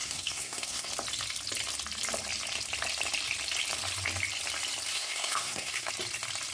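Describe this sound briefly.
Whole small brinjals and flat beans frying in hot mustard oil in a metal kadai: a steady sizzling hiss with scattered sharp clicks, a few louder ones among them.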